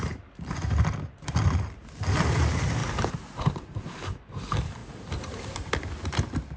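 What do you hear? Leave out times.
Diecast toy cars pushed by hand and rolling across a tabletop: a low rolling sound in a string of short takes, each cutting off abruptly.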